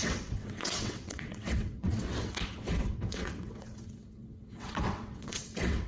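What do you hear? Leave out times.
Hands squeezing and kneading a large lump of slime: squelching and popping in irregular bursts.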